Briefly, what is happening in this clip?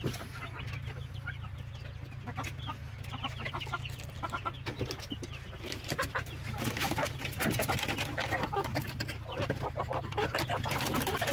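Chicks peeping in quick runs of high chirps, with chicken clucking.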